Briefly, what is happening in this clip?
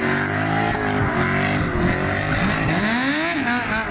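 Drift cars sliding in circles, their engines revved hard and rising and falling in pitch over and over, with tyres squealing as they spin.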